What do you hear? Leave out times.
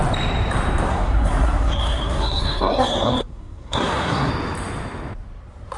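Table tennis rally: a celluloid ball clicking off the table and rubber-faced bats in quick exchanges, with voices in the background.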